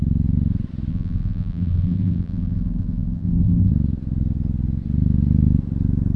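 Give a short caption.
A cat purring: a low rumble that pulses evenly and keeps on without a break.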